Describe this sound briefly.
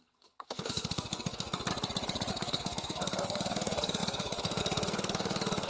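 Tecumseh 3.5 hp, 148 cc single-cylinder push-mower engine with a turbocharger in its exhaust.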